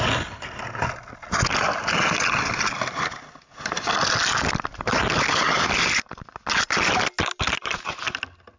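Twigs and branches scraping and crackling loudly against a dog-mounted action camera as the dog pushes through a bush. A run of sharp knocks follows, as the camera is knocked off its harness, and then it goes nearly silent just before the end.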